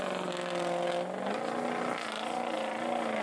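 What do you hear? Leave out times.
Lifted mud truck's engine revving hard and held at high revs as it powers through a mud pit.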